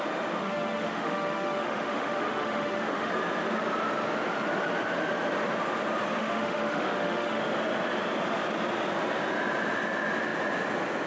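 Series 9000 electric metro train pulling out of the station and accelerating past, its wheels rumbling on the rails, with a rising whine from the traction motors. The sound eases near the end as the last cars go by.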